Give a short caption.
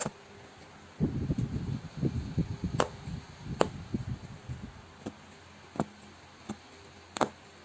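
Punch needle pushing yarn through fabric stretched taut in an embroidery hoop.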